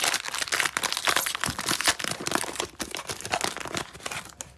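Foil wrapper of a Pokémon booster pack crinkling and crackling as it is handled and the cards are drawn out of it. The rustle dies away about four and a half seconds in.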